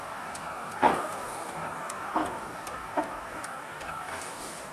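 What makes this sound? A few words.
vehicle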